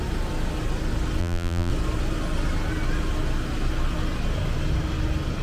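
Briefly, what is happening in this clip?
City street traffic noise: a steady low rumble of road vehicles.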